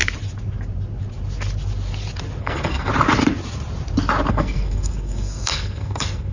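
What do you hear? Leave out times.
Cardboard and paper packaging being handled: soft rustles, taps and small clicks over a steady low hum.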